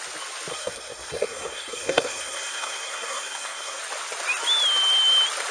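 Shallow pool water splashing and sloshing as several dogs wade through it, with a few sharp knocks a second or two in. About four and a half seconds in, a short high-pitched call rises and then holds briefly.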